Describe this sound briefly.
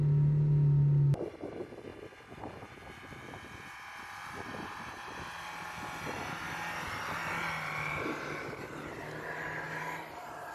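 Lada Niva engine pulling steadily while driving through snow.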